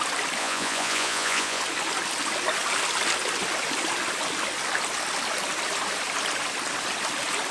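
Shallow, rocky woodland creek babbling steadily over stones.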